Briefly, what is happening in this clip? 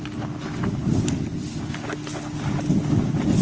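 Footsteps on dry grass and rocky ground, with brush rustling, as someone walks across scrubby terrain.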